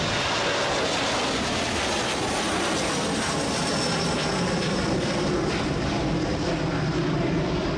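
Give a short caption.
Boeing 737's twin CFM56 turbofan engines at takeoff thrust as it lifts off and climbs away.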